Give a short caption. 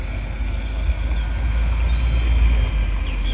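Radio-controlled model Mark V combat boat's jet drive running at speed, heard as a faint steady whine over a steady low rumble. A few short bird chirps come through.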